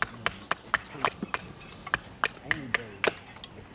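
Hatchet carving a wooden spoon blank held upright on a chopping stump: quick, light chops into the wood, about three or four a second.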